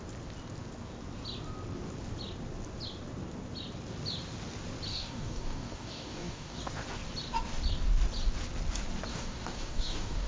Palmer Square, Chicago, IL, USA - Sprinkler in Backyard
Hot, summertime, sprinkler in backyard, dad & 2-1/2 year old girl playing hide & seek... birds, cta train, air conditioner.